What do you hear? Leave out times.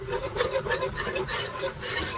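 A utensil stirring and scraping around a pan of meat gravy thickened with flour, in many short rasping strokes against the pan.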